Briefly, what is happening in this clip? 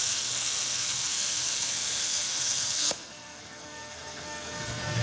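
CNC plasma cutter's torch firing and cutting metal plate.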